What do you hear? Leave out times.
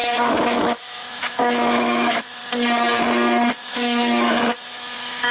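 Handheld rotary tool with a Rout-A-Bit router bit, set to about 15,000 RPM, whining steadily as it routes a groove into the balsa wing sheeting around a hatch opening; the cutting noise comes and goes with several short breaks.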